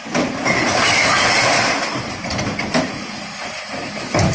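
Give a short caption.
Mercedes Econic refuse truck with a Faun Variopress body running while its Zoeller bin lifters raise and empty wheelie bins of glass, cans and plastic, with bins clattering against the lifters.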